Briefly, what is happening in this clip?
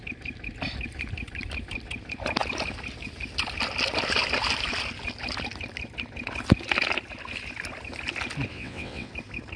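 Hands working in shallow muddy paddy water.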